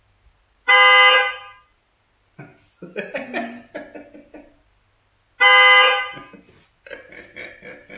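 Electric unicycle's horn sounding from its built-in speaker, set off from the phone app: two short honks about five seconds apart, each starting sharply and fading.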